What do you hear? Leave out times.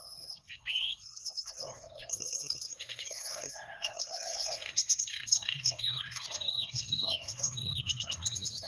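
Jongkangan songbirds, a wild one beside a cage and the caged one, chirping and trilling in quick, high-pitched runs of notes with hardly a pause.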